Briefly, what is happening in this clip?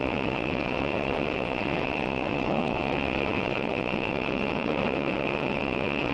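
Jet engines of a B-52 mothership running as it taxis: a steady loud rushing noise with a high, even whine held over it.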